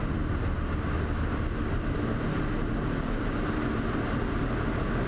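Single-engine Cessna's piston engine and propeller running steadily in cruise flight, heard from the tail through heavy wind rush on the microphone.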